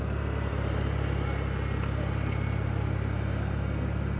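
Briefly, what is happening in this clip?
Farm tractor engine running steadily and close by while the front-end loader works a snowbank.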